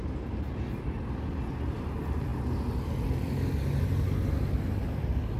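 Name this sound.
train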